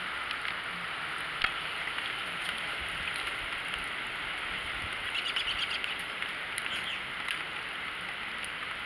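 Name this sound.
footsteps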